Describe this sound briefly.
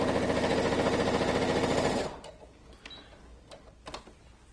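Brother ST150HDH heavy-duty sewing machine stitching at a steady speed through two layers of 4-ounce leather, sewing through without trouble.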